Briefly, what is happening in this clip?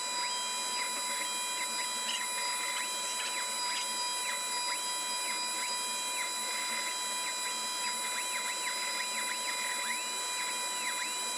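Glowforge Pro laser cutter running a cut in acrylic: a steady fan whir with fixed tones, under short whines that rise and fall again and again as the laser head traces the curved shapes.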